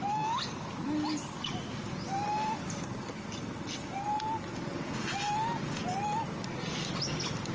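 Baby monkey giving repeated short, rising coo calls, about one a second.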